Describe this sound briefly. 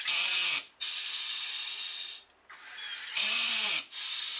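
Home soda maker carbonating a bottle of water: three presses of the lever, each a loud rush of CO2 hissing into the bottle that opens with a short falling tone. A softer hiss comes before the first press, and the last press trails off in a fading hiss.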